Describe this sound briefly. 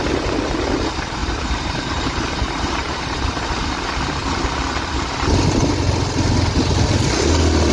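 Motorcycle engine running while riding, under a steady rush of wind and road noise.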